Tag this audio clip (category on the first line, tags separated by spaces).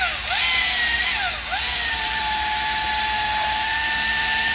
Soundscapes > Nature
chain-saw-electric chain-saw-gas farm